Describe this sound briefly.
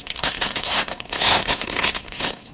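Foil wrapper of a Crown Royale hockey card pack crinkling and crackling as it is handled by hand.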